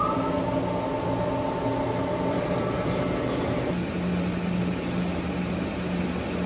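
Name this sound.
electric motor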